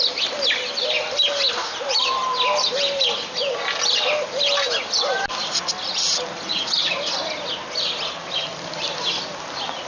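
Small songbirds chirping and twittering, fairly faint, many short calls in quick succession, with a lower repeated call underneath during the first half.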